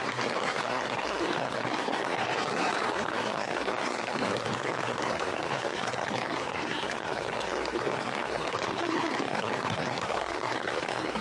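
Steady rain with a dense patter of drops throughout, and faint distant shouts now and then.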